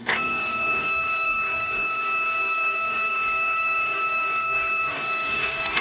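ID Maker Advantage card printer's roller motor starting with a click and running steadily with a whine as it feeds the cleaning card through its rollers in the roller-cleaning cycle. A single click about six seconds in.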